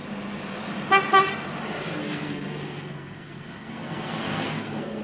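Old bus's horn tooting twice in quick succession, over the steady running of its engine and the road noise.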